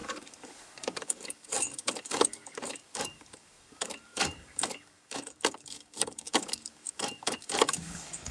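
Keys jangling and an ignition switch clicking irregularly as the key is worked back and forth in a Land Rover Defender's ignition, a switch the owner believes has failed.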